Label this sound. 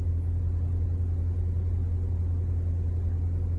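machine hum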